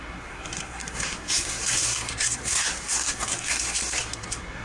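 Crinkling of a trading-card pack wrapper being handled and opened: a run of short, irregular crackles from about one and a half seconds in until near the end, loudest around the middle.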